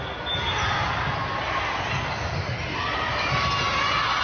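Volleyballs thudding repeatedly on a gym floor during a youth volleyball match, with crowd voices echoing in the large hall and swelling a little near the end.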